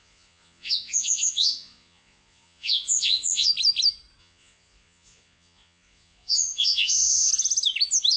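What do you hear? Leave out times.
Grey singing finch (white-rumped seedeater) singing in bursts of fast, high rolling trills mixed with quick downward-sweeping notes.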